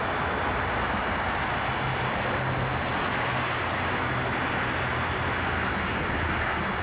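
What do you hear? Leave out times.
Steady rush of road traffic, a continuous noise with no breaks.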